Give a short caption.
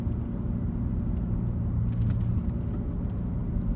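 Worn front wheel hub bearing on a 2004 Chevy Trailblazer droning while driving, a low steady hum over road noise heard inside the cabin.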